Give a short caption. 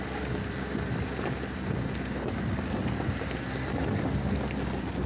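Inside a Suzuki Grand Vitara driving slowly over a rough, rocky dirt track: tyres crunching and popping on loose stones over the engine's low running, with wind rushing past an open window.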